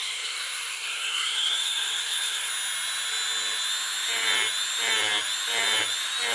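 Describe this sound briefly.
Handheld rotary tool with a sanding drum spinning up.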